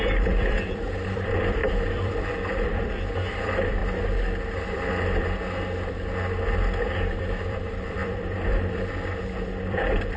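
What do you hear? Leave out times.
Motorboat under way: the engine runs steadily while the hull slaps through choppy water, with short irregular splashes and knocks over the drone.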